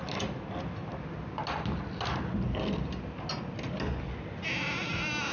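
Padlock and key clicking and rattling against a metal door latch as it is unlocked, several sharp clicks and knocks. About four seconds in, as the door swings open, a steady, higher-pitched sound sets in suddenly and keeps going.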